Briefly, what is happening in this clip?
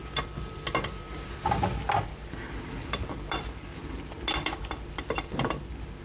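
Light, irregular clicks and taps of dishes and cutlery being handled, a dozen or so small knocks at uneven intervals.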